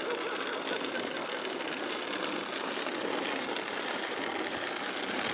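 Wheels of a wooden rolimã cart rolling over rough pavement under a heavy load, a steady grinding rumble.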